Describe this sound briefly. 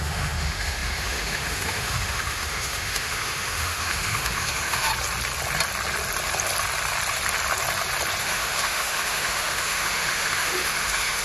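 Two whole red snappers frying in hot oil in a wide pan: a steady sizzle, with a couple of brief sharp clicks.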